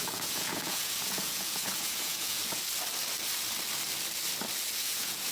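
Hot oil sizzling and crackling in a large cauldron fryer, a dense, steady crackle that starts abruptly.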